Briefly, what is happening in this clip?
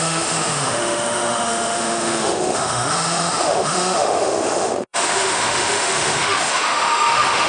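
Small nitro model engines of 1:10 RC pulling tractors running hard as they pull a weight sled, their pitch sliding up and down with the throttle.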